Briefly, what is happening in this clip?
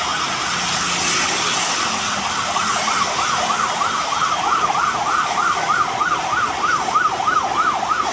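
Road traffic with motorcycles and cars passing.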